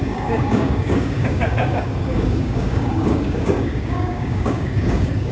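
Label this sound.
train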